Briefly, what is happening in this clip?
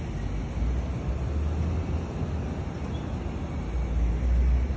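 Wind buffeting a phone's microphone outdoors.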